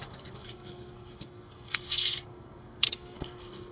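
A steady low hum with a brief scratchy rustle about two seconds in and a sharp click about a second later.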